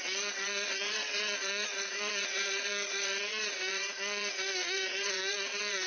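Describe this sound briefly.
Petrol brush cutter running at high speed while cutting grass and ferns.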